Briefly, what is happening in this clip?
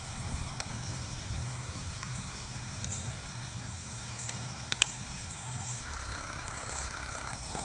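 Outdoor ambience of insects chirring steadily in a high, thin band, with a faint low hum underneath.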